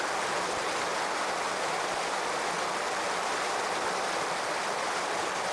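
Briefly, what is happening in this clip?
Shallow rocky stream running, a steady even rush of water with no breaks.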